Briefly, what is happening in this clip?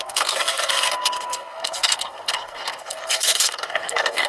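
Plastic engine undertray being unfastened and pulled off from under a van: sharp clicks and knocks of the fasteners and tools.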